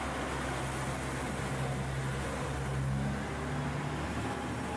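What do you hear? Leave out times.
KiHa 47 diesel railcar pulling out of the station.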